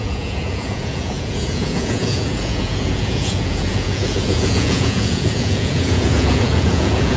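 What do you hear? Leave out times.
Florida East Coast Railway freight cars rolling past: a steady rumble of steel wheels on rail with a clickety-clack over the rail joints and a few sharp clanks.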